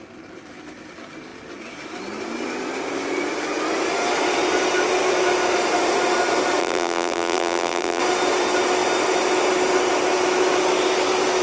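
High-speed blender motor puréeing blanched watercress with its cooking water: it spins up over a couple of seconds with a rising whine, then runs steadily at full speed.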